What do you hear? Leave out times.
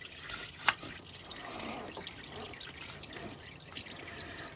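Engine coolant dripping and trickling from the open coolant temperature sensor port, with a few sharp clicks.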